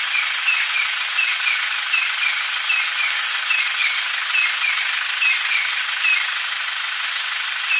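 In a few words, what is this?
animal call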